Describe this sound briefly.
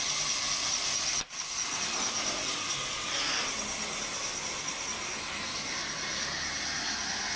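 Large sawmill band saw running and cutting lengthwise through fresh timber: a steady, loud, hissing whir of the blade in the wood.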